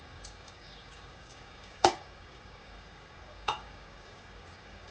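Spoon knocking against a container while tomato sauce is spooned out: one sharp click about two seconds in and a softer one a second and a half later, with a few faint ticks between.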